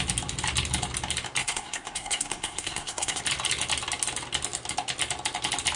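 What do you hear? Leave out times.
Typing on an OLKB Planck 40% ortholinear keyboard fitted with Cherry MX Green clicky switches in a stainless steel plate and aluminium case: a dense, steady stream of key clicks.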